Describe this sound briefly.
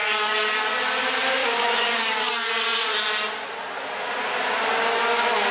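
Racing motorcycle engines revving hard as the bikes pass, the pitch climbing through each gear and dropping at every shift, over and over.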